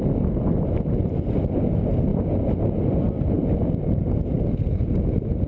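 Strong wind buffeting the camera's microphone: a dense, steady rumble.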